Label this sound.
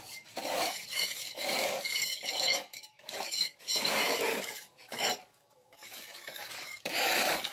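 trowel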